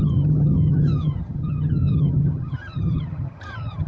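Birds calling: many short calls, each falling in pitch, following one another in quick succession, over a low rumble.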